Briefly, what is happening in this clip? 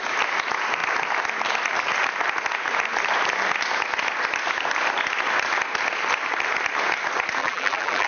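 Audience applauding: steady, dense clapping of many hands.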